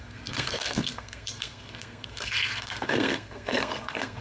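Crinkling of a Cadbury Crunchie bar's foil wrapper and crunchy chewing of its honeycomb chocolate: scattered short crackles and rustles, busiest around the middle.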